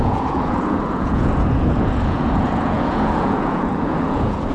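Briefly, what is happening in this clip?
Steady city road traffic noise heard from a moving bicycle.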